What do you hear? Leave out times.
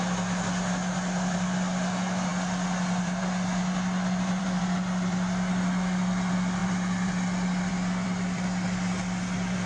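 Rice combine harvester's engine running steadily under load while it harvests, a loud, even drone.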